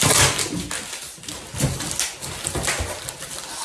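Packing tape and plastic wrap being torn and rustled while a taped parcel is unwrapped: several short rips and rustles, the loudest just after the start.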